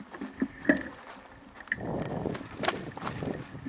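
Handling noise on a small action camera as it is moved: a couple of sharp knocks, and a rough rustling from about halfway through.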